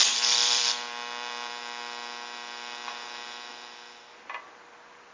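TIG welding arc on stainless steel tube: a loud harsh burst as the arc strikes, then a steady buzzing hum for about three and a half seconds that fades a little and stops about a second before the end, with a small click.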